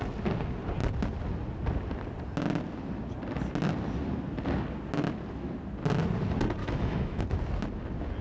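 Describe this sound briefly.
Fireworks display: a dense, irregular run of sharp bangs with rumbling reverberation between them.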